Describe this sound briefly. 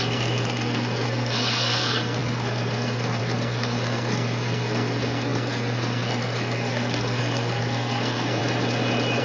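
Lionel O-gauge model trains running past on the layout track: a steady mechanical running sound of motors and wheels over a constant low hum.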